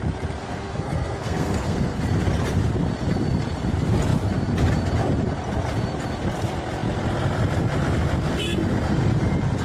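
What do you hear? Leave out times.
Vehicle driving over a rough dirt road: engine and road noise throughout.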